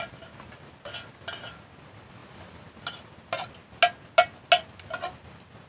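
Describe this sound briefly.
Metal spoon clinking and scraping against the inside of a metal cooking pot while scooping out food: a string of sharp, ringing clinks.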